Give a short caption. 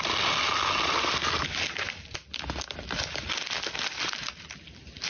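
Dry hamster food being scooped and poured into a glass jug and plastic boxes: loose dried herbs, small black seeds and chopped dried stems rattling and pattering against glass, with scoop clinks and taps between the pours.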